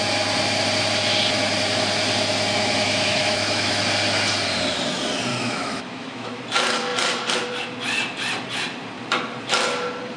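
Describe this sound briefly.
Fadal VMC 15 vertical machining center running its spindle and cutting a steel knife blade with a small end mill.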